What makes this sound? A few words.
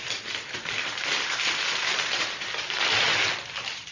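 plastic bag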